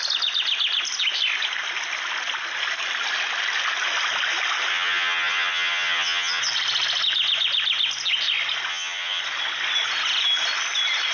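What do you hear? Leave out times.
Steady rush of running water with birds chirping over it; quick trilling calls come and go several times.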